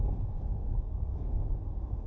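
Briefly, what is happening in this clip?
Wind rumbling on the microphone over seawater washing against the rocks.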